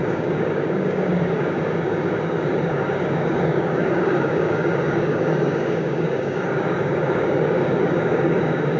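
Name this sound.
ambient noise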